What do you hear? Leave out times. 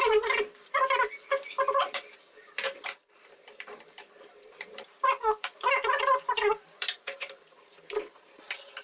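Snail shells clattering and scraping against an aluminium pot as they are tipped in and stirred, in repeated spells of rattling with short ringing tones and quieter gaps between.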